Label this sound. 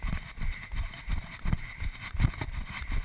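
footsteps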